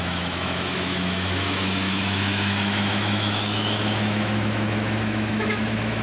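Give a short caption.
Tour coach's diesel engine pulling hard up a steep hill.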